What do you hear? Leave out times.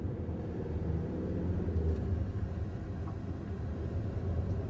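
Town traffic heard from a moving car.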